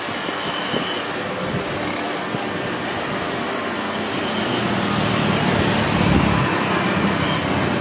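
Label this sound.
jet engine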